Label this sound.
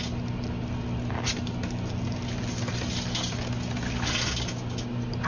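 microwave oven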